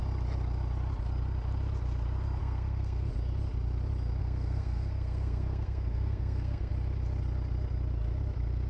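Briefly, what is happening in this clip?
Motorcycle engine idling steadily with a deep, even rumble, heard close up from on the bike.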